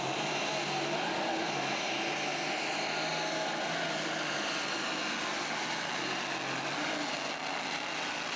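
Super Stock pulling tractor's turbocharged diesel engine running flat out under full load as it drags the sled, a steady loud roar with a high whine over it.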